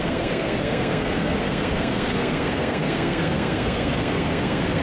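Water rushing steadily over a low concrete weir: a continuous, even wash of white-water noise.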